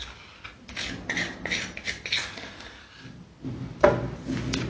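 Light clicks, taps and rustles of small craft pieces being handled and set down on a stone tabletop, with the sharpest tap about four seconds in.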